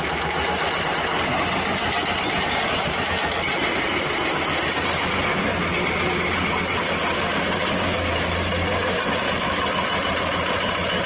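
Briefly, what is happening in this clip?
Excavator diesel engine running while its hydraulic rock breaker hammers rock in a rapid, steady run of blows.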